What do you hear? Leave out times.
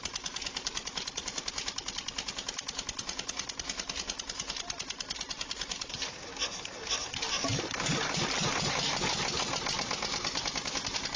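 Petter stationary diesel engine running on pure jatropha oil, with a rapid, even knocking beat from its firing strokes.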